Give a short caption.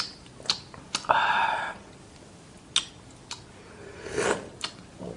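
A man slurping curry noodle broth off a wooden spoon.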